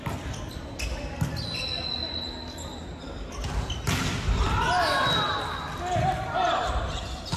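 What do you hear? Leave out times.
Volleyball rally in a large, echoing gym: the ball struck again and again in sharp hits.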